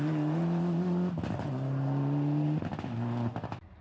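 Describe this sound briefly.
Mitsubishi Lancer Evo rally car's turbocharged four-cylinder engine accelerating hard on a gravel stage, revving up and dropping back through gear changes again and again, with the rush of tyres on loose gravel.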